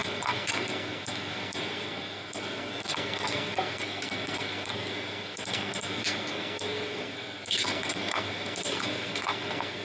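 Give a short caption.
Irregular clicks of a computer mouse and keyboard, a few at a time with short pauses between, over a faint steady hum.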